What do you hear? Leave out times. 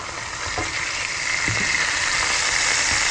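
Scorpion fish fillets sizzling as they fry in hot oil in a pan.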